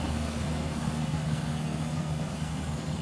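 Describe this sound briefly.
Rice combine harvester's diesel engine running steadily as the machine harvests, growing slowly louder as it approaches.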